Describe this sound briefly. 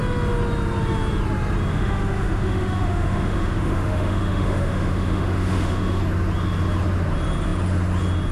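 Diesel engine of a 2003 Pierce Dash fire truck running steadily under way, heard inside the cab.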